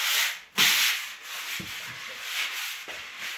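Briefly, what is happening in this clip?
Sandpaper rubbed by hand over woodwork in quick back-and-forth strokes.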